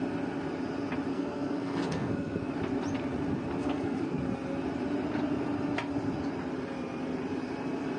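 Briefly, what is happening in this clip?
Diesel engines of a JCB 3DX backhoe loader and Mahindra tractors running steadily at a constant pitch, with a few faint knocks.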